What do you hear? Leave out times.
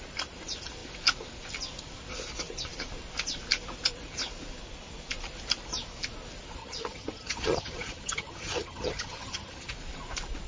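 Mukbang eating sounds: chewing and lip-smacking, heard as scattered short wet clicks, as chicken and rice are eaten by hand off a banana leaf. A steady high whine runs underneath.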